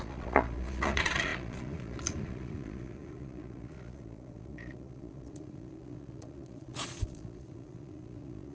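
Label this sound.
handling noise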